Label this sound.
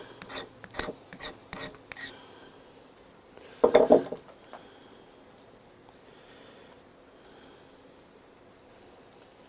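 knife scraping wood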